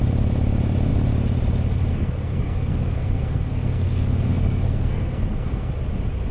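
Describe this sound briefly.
Touring motorcycle engine running at road speed, a steady low hum whose note swells several times as the throttle is opened and eased.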